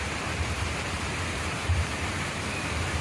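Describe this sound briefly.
Muddy floodwater from a flash flood rushing in a torrent, a steady, even roar of water.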